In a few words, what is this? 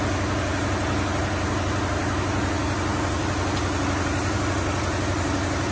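machine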